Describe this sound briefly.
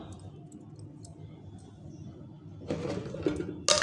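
Steel utensils clinking and scraping against a steel mixing bowl, in a few clattering bursts.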